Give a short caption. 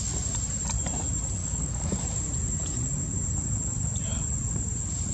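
Insects calling outdoors in one continuous, steady high-pitched drone, over a low rumble.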